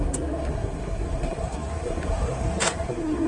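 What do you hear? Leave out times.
Steady cockpit noise of a parked jet airliner: a low rumble with a steady hum from its systems and fans.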